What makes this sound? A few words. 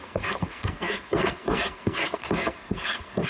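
eraser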